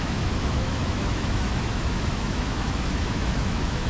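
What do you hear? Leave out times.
Tegenungan Waterfall in heavy flow, pouring into its plunge pool: a loud, steady rush of falling water.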